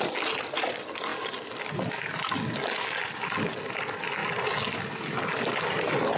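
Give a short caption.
Wind buffeting a handlebar-mounted action camera's microphone while riding a Lauf Anywhere gravel bike. Tyres crunch over gravel underneath, with many small clicks and rattles.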